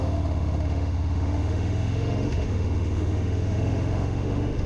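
Harley-Davidson Dyna Street Bob's Twin Cam 103 V-twin running as the bike is ridden. Its pitch eases down over the first couple of seconds, breaks briefly about halfway through, then holds steady.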